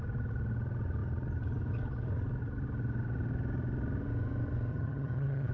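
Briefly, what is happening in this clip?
Dual-sport motorcycle engine running steadily at an even trail pace, heard close up from the bike carrying the camera. A low drone dominates, with a steady high whine over it.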